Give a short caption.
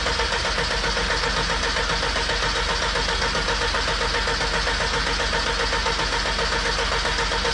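Ford Escort RS Turbo's 1.6 CVH turbo four-cylinder engine being cranked over on the starter motor without catching. It starts abruptly and runs at a steady, unbroken level. The engine is not getting fuel, which the owner puts down to the intercooler pipes being off, so the fuel metering valve senses no air flow.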